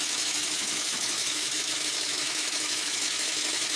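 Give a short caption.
LEGO 8858 three-cylinder engine model running: a steady, rapid plastic clatter of its square pistons and rods going up and down, with a mechanical whir.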